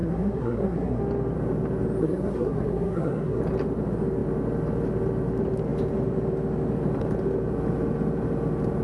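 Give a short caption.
Kubota compact excavator's diesel engine running steadily under work.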